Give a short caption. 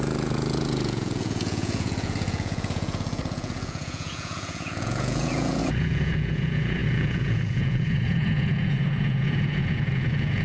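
Drift kart's small engine running.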